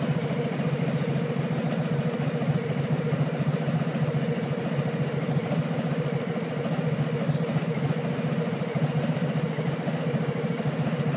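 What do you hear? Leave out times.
Harley-Davidson touring motorcycle's V-twin engine idling steadily while stopped in traffic.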